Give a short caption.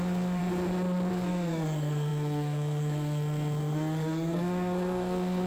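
Electric motor and propeller of a Zazzy RC plane under power in flight.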